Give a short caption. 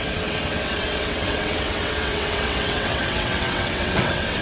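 Shengong MJY142U-35 multi rip saw running and ripping squared logs: a steady whirring hiss with an even motor hum.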